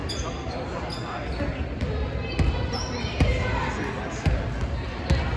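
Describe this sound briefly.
Volleyballs being hit and bouncing on a hardwood gym floor, sharp smacks scattered irregularly through a volleyball hitting drill, with sneakers squeaking. The sounds echo in a large gym, over a continuous murmur of voices.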